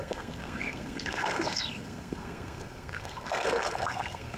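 Shallow stream water sloshing and splashing around legs wading through it, in three short bursts.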